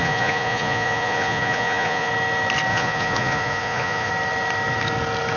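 A steady background hum made of several constant tones, with faint scattered clicks and rustles of wiring and spade terminals being handled.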